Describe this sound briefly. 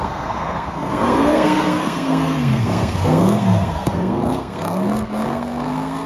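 Drift car's engine revving hard, its pitch rising and falling several times as the car slides sideways through a corner.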